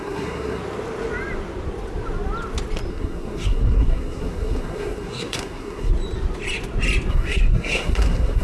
The sound of the wind, On the streets of a small village
Zoom H6 MS
Fangyuan Township, Changhua County, Taiwan